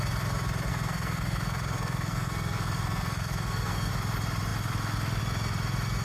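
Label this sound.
engine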